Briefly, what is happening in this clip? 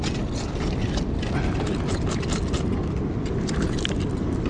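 Steady low rumble of wind and surf on the microphone, with scattered light clicks and taps as the metal jig and its assist hooks are worked free of a bonito's mouth.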